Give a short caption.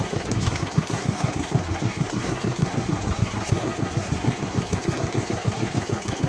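Small fishing boat's engine running steadily, with an even, rapid beat.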